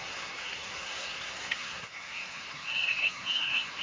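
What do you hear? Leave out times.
Liquid pouring and trickling from a plastic bucket through a tissue-lined plastic strainer, filtering out brown sludge.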